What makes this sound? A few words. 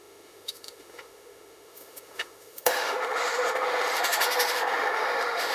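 gas torch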